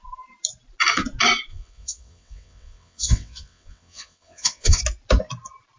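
Computer keyboard keys being typed in short irregular clicks, with two louder strokes about a second in and a quick run of keystrokes near the end.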